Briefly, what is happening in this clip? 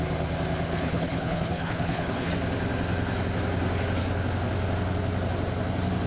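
Heavy vehicle's engine heard from inside the cab, pulling uphill under load.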